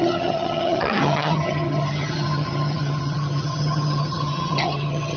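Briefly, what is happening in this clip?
JCB 3DX backhoe loader's diesel engine running steadily, with a few sharp knocks from the backhoe arm and bucket.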